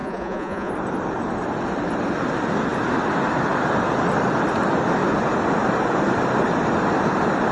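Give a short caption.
River water pouring over a weir.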